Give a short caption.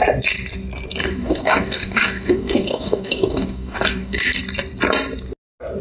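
Close-miked chewing of spicy stir-fried webfoot octopus (jjukkumi): an irregular stream of wet, squishy smacks and clicks from the mouth.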